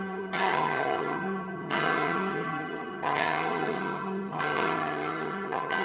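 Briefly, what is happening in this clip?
Large swinging church bells ringing together in a full peal.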